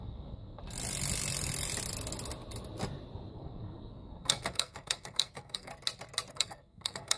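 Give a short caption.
Royal Standard manual typewriter.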